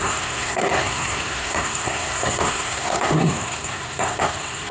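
Sliced garlic and tomato puree sizzling in oil in a nonstick frying pan, with a spatula scraping and tapping against the pan every second or so as it is stirred.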